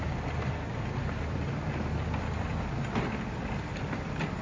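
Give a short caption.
Model freight train rolling along layout track: a steady rumble of wagon wheels on the rails.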